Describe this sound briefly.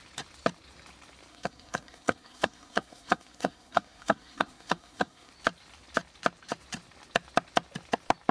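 Cleaver chopping red chillies and garlic on a wooden chopping block.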